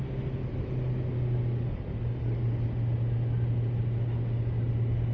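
2023 Kawasaki Z900's 948cc inline-four engine running steadily while cruising in fourth gear, under a steady haze of wind and road noise; the engine note dips briefly about one and a half seconds in.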